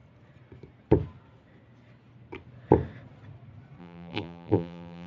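Steel rolling pin rolling out a small disc of spinach puri dough on a round rolling board, with several short knocks as the pin bumps and rocks on the board.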